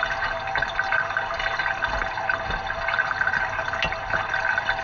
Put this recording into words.
water inflow, contact mic recording